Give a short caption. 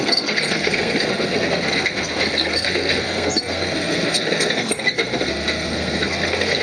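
Crawler bulldozer working: its diesel engine running steadily while the steel tracks clank and squeal, with scattered metallic clicks.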